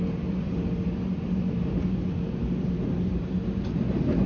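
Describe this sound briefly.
Local electric train running, heard from inside the carriage: a steady rumble of wheels on rail with scattered clicks from the track.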